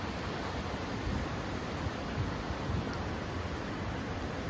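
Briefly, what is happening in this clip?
Ocean surf breaking and washing up the beach, a steady rush of noise.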